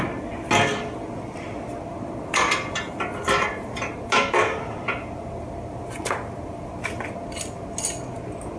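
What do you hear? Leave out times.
Metal clanks and knocks as a bare steel bicycle frame and hand tools are handled on a concrete floor.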